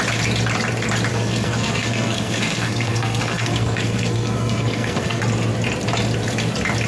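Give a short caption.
Boiled chicken thigh pieces sizzling and crackling steadily as they fry in hot oil in a frying pan, over a steady low hum.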